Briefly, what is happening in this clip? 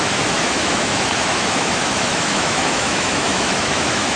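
Rushing water, a steady and unbroken loud hiss of fast-flowing water.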